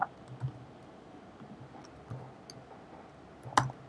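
A handful of faint, scattered clicks from computer keys or a mouse, with a sharper click near the end, over near silence.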